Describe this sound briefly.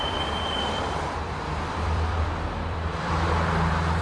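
Street traffic: a motor vehicle's engine rumbling low as it passes.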